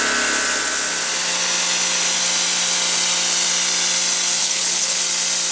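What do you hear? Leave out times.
Pressure washer running, its pump and motor making a steady whine over the hiss of the water jet hitting carpet floor mats.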